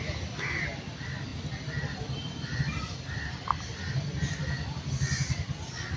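Short harsh animal calls repeating about twice a second over a low steady rumble, with one brief squeak about three seconds in.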